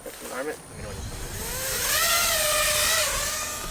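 A 5-inch FPV freestyle quadcopter set up as a pusher, its brushless motors and propellers spinning up about a second in. The whine rises in pitch and then wavers with the throttle as it lifts off.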